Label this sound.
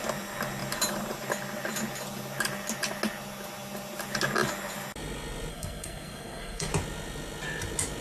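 coil winder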